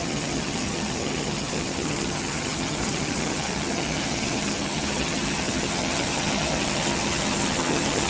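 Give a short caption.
A stream in spate pours over rocks in rapids and a small waterfall.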